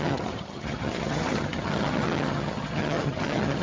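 Nylon tent flysheet rustling as it is handled, a series of soft swishing swells about once a second.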